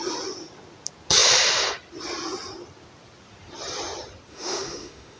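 A person breathing close to the microphone: several short, unpitched breaths, the loudest about one and a half seconds in, with a faint click just before it.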